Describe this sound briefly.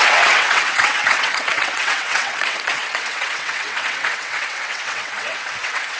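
Audience applauding.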